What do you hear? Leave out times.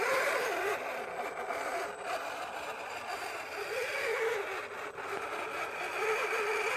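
Axial SCX10 RC crawler's electric motor and gearbox whining as it crawls over muddy rock, its pitch wavering with the throttle, with tyres scraping on dirt.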